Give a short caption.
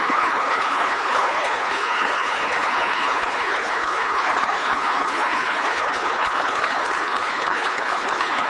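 Audience giving a standing ovation: dense, steady applause, with a few voices calling out over it.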